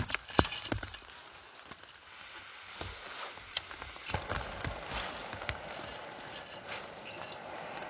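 A wire grill rack clinking and rattling as it is set and adjusted over a gas canister camping stove, with a few sharp metal knocks. A steady rushing hiss from the stove's gas burner builds from about two seconds in and carries on under the handling.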